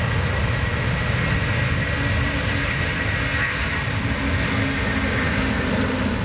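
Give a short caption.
An Airbus A330-300's two Pratt & Whitney turbofans at takeoff thrust on the runway roll.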